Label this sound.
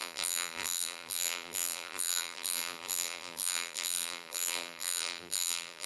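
ratchet wrench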